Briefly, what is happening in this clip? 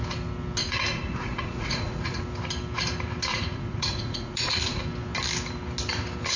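Wrenches clicking and clinking on a steel bolt, washer and fitting as a nylon-insert lock nut is tightened onto a through-bolt.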